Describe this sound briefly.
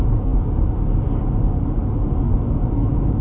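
Car cruising at about 55 mph, heard inside the cabin as a steady low rumble of road and engine noise.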